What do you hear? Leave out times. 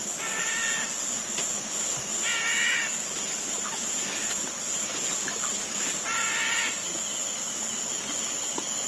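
Steady high-pitched drone of insects such as crickets.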